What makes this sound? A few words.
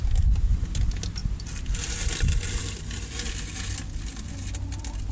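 handling noise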